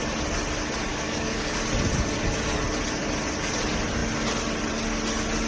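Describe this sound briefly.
Conveyor-fed horizontal hydraulic cardboard baler running, a steady mechanical hum of its pump motor and feed conveyor.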